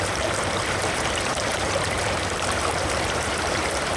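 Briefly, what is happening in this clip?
Water flowing steadily, an even rush of running water like a stream, holding at the same level throughout.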